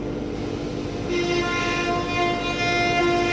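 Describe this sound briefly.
Twin 9 kW automatic-tool-change spindles of a CNC router running and carving a board: a steady high whine with several overtones.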